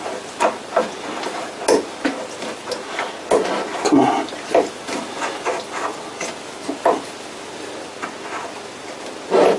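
Oiled tailstock quill being slid into a lathe tailstock's barrel and twisted by hand, metal on metal, with scattered irregular clicks and knocks. A few of the knocks are sharper and louder, the last about nine and a half seconds in.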